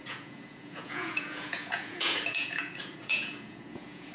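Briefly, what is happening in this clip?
Metal spoon clinking and scraping against a glass mixing bowl in quick, irregular taps, as flour is stirred together with wet ingredients.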